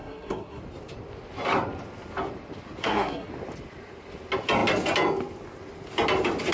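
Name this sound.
grain bin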